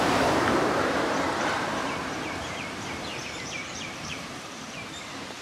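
A broad rushing noise swells and fades over the first two seconds, then a bird gives a quick run of short, high chirps lasting about two seconds.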